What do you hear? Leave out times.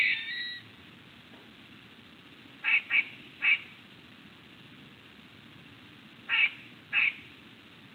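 A wild bird calling repeatedly.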